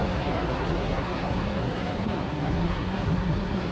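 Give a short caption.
Swellpro Splash Drone 4 quadcopter flying overhead.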